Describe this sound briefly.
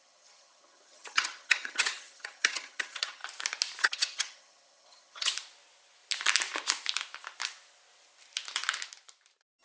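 Plastic flour bag crinkling in irregular bursts as it is handled and opened.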